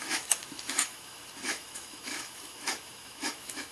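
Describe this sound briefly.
Close-up chewing of a mouthful of chocolate corn cereal balls with marshmallows in milk.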